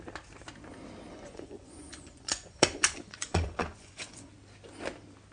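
Hand wire stripper and the wires of a motorcycle wiring harness being handled on a workbench: quiet rustling of the wires, a few sharp clicks of the tool around two and a half seconds in, and a dull knock just after.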